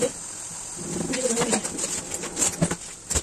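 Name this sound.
bird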